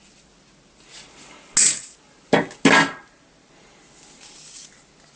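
Pliers snipping a thin metal pin to shorten it, one sharp snap a little over a second in, followed by two shorter knocks as the pliers are put down on the table.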